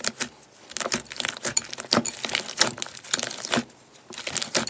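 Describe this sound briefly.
Hands kneading, folding and squeezing thick glossy slime, giving a dense, fast run of sticky clicks and crackling pops.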